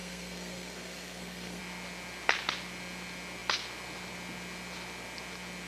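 A steady low hum, with three short sharp clicks a little under two and a half seconds in, again just after, and about three and a half seconds in.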